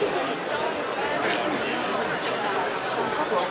L'Aquila, Piazza Chiarino - 2017-06-08 05-Pzza Chiarino
L'Aquila AQ, Italy